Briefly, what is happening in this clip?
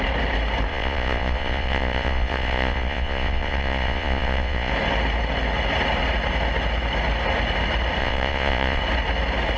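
Mini wedge dirt race car's engine running steadily, heard from an onboard camera on the car, with a constant low rumble of wind and vibration on the microphone.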